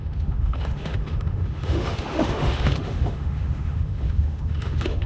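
Steady low rumble of water and wind around a small fishing boat, with a brief louder rush of noise about one and a half seconds in.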